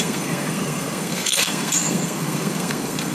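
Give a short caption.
Tree-climbing gear in use: a stretch of rustling as the climber comes down the rope.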